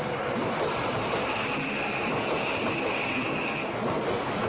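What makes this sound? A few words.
train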